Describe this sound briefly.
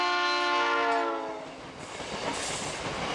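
South Shore Line electric multiple-unit commuter train sounding its horn in four blasts.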